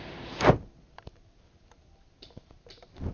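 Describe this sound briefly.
Small dog's nails ticking and tapping on a tiled floor as it walks, scattered light ticks with a few duller bumps.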